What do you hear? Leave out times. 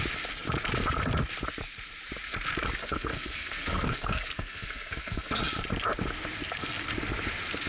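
Mountain bike descending a loose dirt trail at speed.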